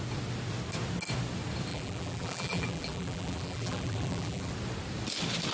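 Small seashells clicking against the glass bowl and each other as they are pushed into sand, a few scattered light clicks, the sharpest about half a second in and a short cluster near the end.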